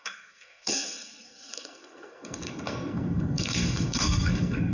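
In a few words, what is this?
egg cracking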